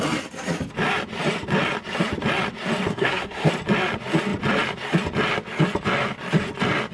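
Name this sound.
hand saw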